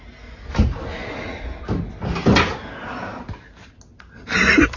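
Kitchen cupboard being opened and a plastic colander pulled out, with a few sharp knocks and clatter of kitchenware. A short, louder vocal sound comes near the end.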